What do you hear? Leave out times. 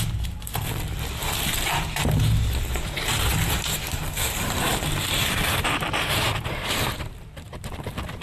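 Close, crinkly rustling of fur as newborn kittens nurse and shift against their mother cat.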